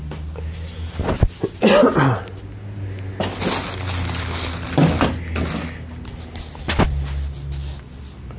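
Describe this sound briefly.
Plastic-bagged parts being handled and set down: crinkling plastic with several sharp knocks and clicks.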